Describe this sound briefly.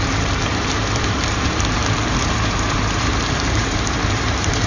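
Pork binagoongan sizzling in a pan, a steady fine crackle over a low steady hum.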